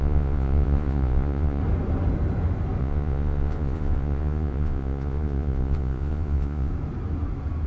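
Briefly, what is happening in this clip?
Road and tyre noise inside the cabin of a Jaguar I-Pace electric car moving at speed.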